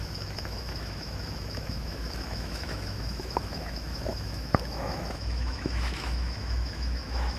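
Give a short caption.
A steady high-pitched insect drone over an outdoor background hush.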